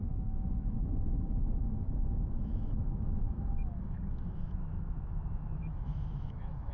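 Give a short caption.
Electric motor and propeller of a battery-powered RC XB-70 Valkyrie model in flight, a steady whine that dips in pitch a couple of times as the plane flies.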